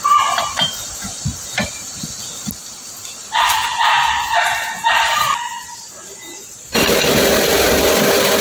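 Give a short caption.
Sharp metal clicks and taps as a gear is worked off a steel shaft clamped in a vise.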